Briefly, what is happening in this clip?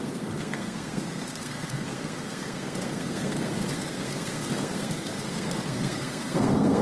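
Steady rain falling through a thunderstorm, with three long rolls of thunder.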